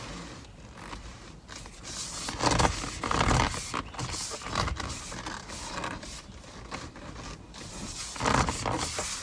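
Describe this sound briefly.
A stiff new steering wheel cover being stretched and worked onto a car's steering wheel by hand.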